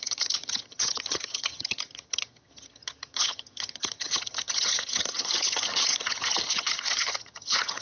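Foil trading card pack being torn open and crinkled by hand: dense crackling of the foil wrapper, with one sharp, loud rip a little before the middle.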